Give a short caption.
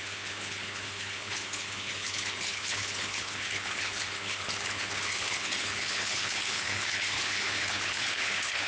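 Märklin HO model freight train rolling along the track: a steady hiss of wheels on rails with light clicking.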